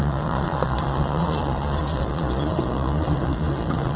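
A car engine idling steadily at a standstill in traffic, a constant low hum with street noise around it.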